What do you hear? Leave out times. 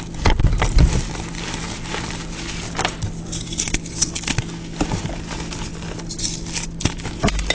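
Hands crushing and crumbling pressed blocks of a chalky powder mix (gym chalk, baby powder, corn starch and baking soda): dense, crispy crackling and crunching with soft powdery crumbling, over a steady low hum.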